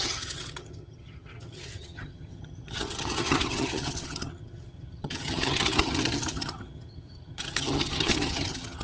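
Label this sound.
hissing strokes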